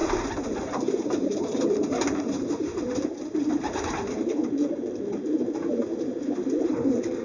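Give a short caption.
A flock of racing pigeons cooing inside their loft: many low, overlapping coos running continuously, with a few brief noisy rustles among them.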